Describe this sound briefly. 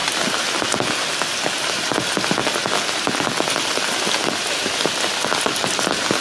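Rain falling steadily: an even hiss with many sharp individual drop impacts close by.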